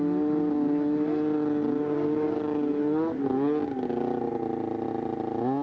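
Two-stroke snowmobile engine running at high revs with a steady, high-pitched whine. Its pitch dips and climbs back about three and a half seconds in and again near the end, as the throttle is let off and reapplied.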